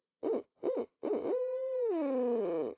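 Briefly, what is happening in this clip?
Barred-owl hooting, loud and close: six short rising-and-falling hoots.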